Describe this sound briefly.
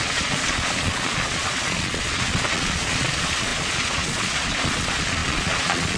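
Steady rushing wind on the microphone, with the engine of a distant Komatsu crawler excavator working faintly beneath it.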